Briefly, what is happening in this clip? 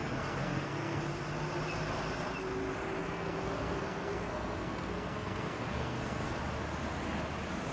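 Road traffic on a city street: cars and other vehicles passing, a steady wash of engine and tyre noise.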